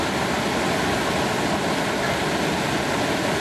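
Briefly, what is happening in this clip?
Steady rushing noise of Dudhsagar Falls, a tiered waterfall, its water pouring down over rock.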